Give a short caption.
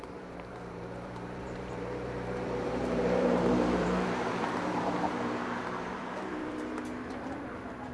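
A road vehicle passing by on the highway.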